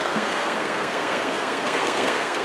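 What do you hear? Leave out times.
Shallow creek riffle flowing steadily over stones: a continuous rushing of water.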